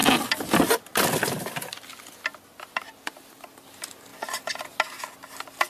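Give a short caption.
Cardboard packaging rustling, scraping and tearing as a boxed Tre Spade TC-12 electric mincer is pulled out of its box, in loud irregular bursts.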